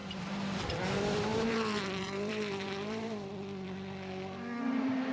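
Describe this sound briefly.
Rally car engines at full throttle on a gravel stage, their pitch rising and dropping with gear changes and lifts of the throttle as the cars slide through corners, over a hiss of tyres on loose gravel.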